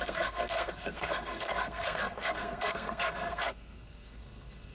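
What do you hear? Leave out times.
Large kitchen knife chopping fresh parsley on a wooden cutting board.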